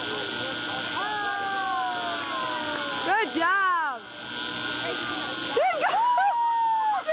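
High voices calling out in long sliding whoops over a steady background hum: a long falling call, two quick rise-and-fall whoops about three and a half seconds in, and a held call around five and a half seconds in, then quick chatter near the end.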